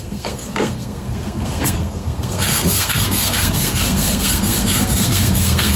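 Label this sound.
wood rubbing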